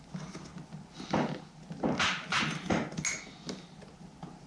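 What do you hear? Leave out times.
Scattered small clicks and taps of the plastic parts of a Revox B77 tape recorder's toggle switch being fitted together by hand while its spring is tensioned.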